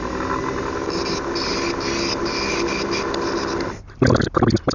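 Wood lathe running with a steady motor hum while a turning gouge cuts a spinning wooden handle, a rough shaving noise starting about a second in. Near the end the cut stops briefly, then comes back as a series of short, loud scraping cuts.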